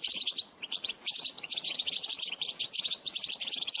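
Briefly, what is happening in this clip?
European goldfinch singing: a fast, continuous stream of high twittering and chirping notes.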